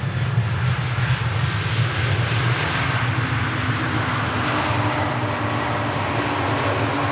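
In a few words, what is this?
jet airliner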